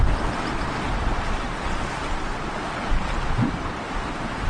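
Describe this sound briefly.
Steady rushing of flowing river water.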